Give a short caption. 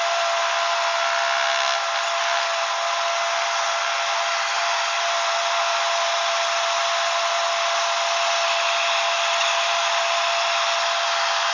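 Steady in-cabin noise of a light helicopter in flight: the engine and rotor drone with a constant high whine running through it.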